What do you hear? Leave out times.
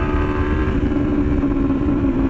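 Yamaha R1M's inline-four engine through a loud slip-on exhaust, heard from the rider's seat while cruising. The note climbs steadily under throttle.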